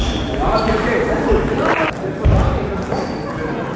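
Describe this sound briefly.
Table tennis balls clicking off bats and tables, with a few heavier low thuds, echoing in a large sports hall over the chatter of people in the background.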